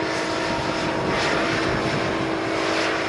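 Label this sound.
aircraft engine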